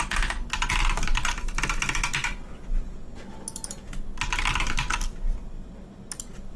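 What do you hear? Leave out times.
Typing on a computer keyboard.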